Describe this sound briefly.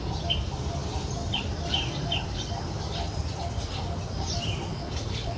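Short high-pitched animal chirps in scattered clusters, each a quick falling note.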